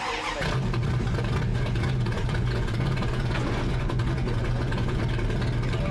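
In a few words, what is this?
car engine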